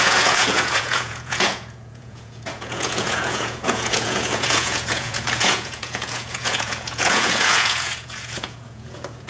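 Crinkling and rustling of white packing paper as it is unwrapped from a plant, in irregular bursts with a short lull about one and a half seconds in.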